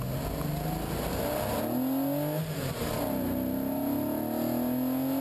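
Porsche 912's air-cooled flat-four engine accelerating hard, heard from inside the cabin. The pitch climbs, breaks briefly about two and a half seconds in at a gear change, then climbs steadily again.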